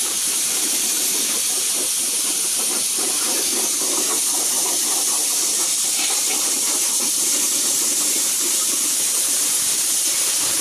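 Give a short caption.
Portable CNC plasma cutter's torch cutting steel plate: a steady hiss of the plasma arc and its air jet, with a crackle underneath.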